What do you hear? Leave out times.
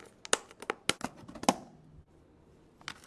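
Candy being unwrapped and laid into a plastic divided tray: cellophane packaging crinkling and tearing, and small candies clicking and clattering onto the plastic. The sounds come in short, sharp bursts.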